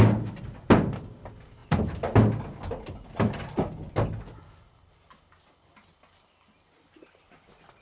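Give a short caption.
A horse's hooves knocking and scuffing on a horse trailer's floor.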